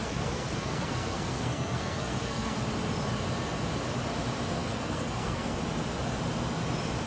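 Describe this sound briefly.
James Burns International BB38A Wire-O binding machine running with a steady mechanical hum.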